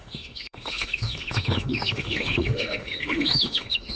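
A brood of aseel chicks peeping nonstop, many short falling peeps overlapping. There are some knocks and scuffling in the middle.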